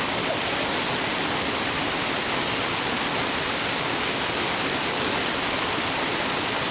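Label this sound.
stream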